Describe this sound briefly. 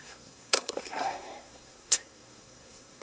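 Hand tools cutting and clearing wild rose stems and roots: irregular sharp clicks, snaps and metallic clinks.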